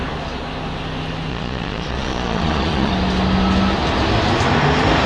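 Diesel engine of a Jelcz 120M/3 city bus (WSK Mielec 11/300/1), heard from inside the bus as it accelerates. Its note steps up and grows louder about two and a half seconds in, then drops back about a second and a half later.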